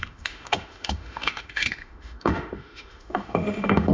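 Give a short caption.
Small screwdriver prying apart the plastic housing of a car's HVAC blower-motor resistor pack: an irregular run of clicks, snaps and scrapes as its metal retaining tabs pop loose.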